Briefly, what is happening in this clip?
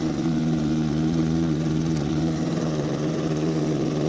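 Rotax 582 two-stroke twin engine of a Spectrum Beaver RX 550 ultralight running steadily at low power.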